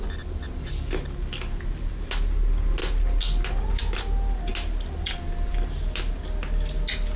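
Close-up chewing of crisp young kedondong (ambarella) fruit: a string of irregular, sharp crunches.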